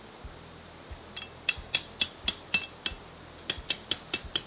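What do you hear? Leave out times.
Hammer driving a metal tent stake into the ground.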